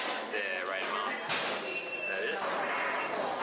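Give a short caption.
Ditting burr coffee grinder grinding a dose of coffee beans.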